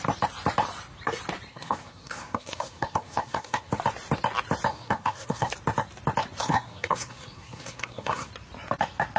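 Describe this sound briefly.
Knife chopping yardlong beans on a wooden cutting board.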